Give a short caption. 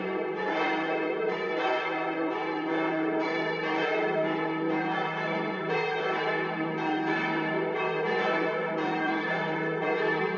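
Church bells swinging in a partial peal, only some of the tower's bells ringing: a quick, unbroken succession of overlapping strokes over a steady hum of ringing tones.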